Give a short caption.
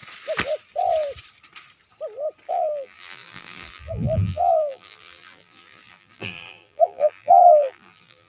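Dove cooing.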